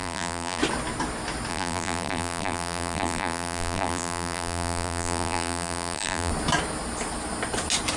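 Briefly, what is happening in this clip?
Scattered, irregular sharp clicks and taps of hand tools and metal parts as wires are cut, stripped and fastened and a breaker is fitted into a residential electrical service panel.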